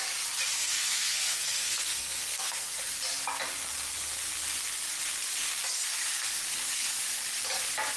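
Green beans and shredded pork sizzling in a wok as they are stir-fried, with a steady hiss and a few sharp scrapes of the spatula against the pan.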